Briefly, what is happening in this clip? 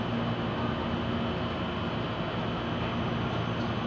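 Bolo knife hacking at a tree branch.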